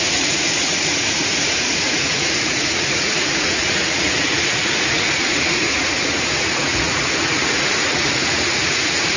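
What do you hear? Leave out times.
Waterfall pouring down rock into a pool: a steady, even rush of falling water.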